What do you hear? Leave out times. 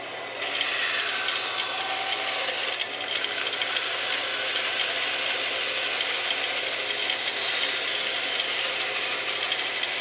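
Band saw starting up.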